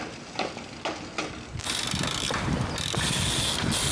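A BMX bike clattering across asphalt in a few sharp knocks after the rider bails. About one and a half seconds in, this gives way to a steady rushing noise with fine rapid ticking from a BMX rolling over concrete.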